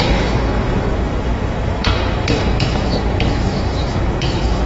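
Chalk writing on a chalkboard: about half a dozen faint, sharp, irregularly spaced taps and clicks as the chalk strikes and moves over the board.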